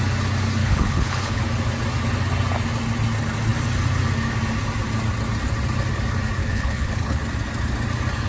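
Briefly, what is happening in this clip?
1983 Alfa Romeo Spider Veloce's fuel-injected 2.0-litre twin-cam four-cylinder idling steadily shortly after a cold start.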